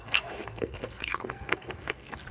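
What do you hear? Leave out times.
Close-miked eating sounds of a person chewing a mouthful of fish curry and rice: wet chewing with many short, sharp crunchy clicks.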